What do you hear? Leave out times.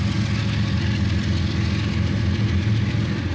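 Diesel locomotive engine drone and the rolling noise of a loaded coal train moving away.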